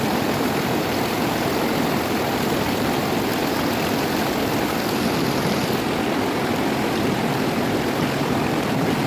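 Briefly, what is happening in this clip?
Fast river rapids rushing steadily over rocks.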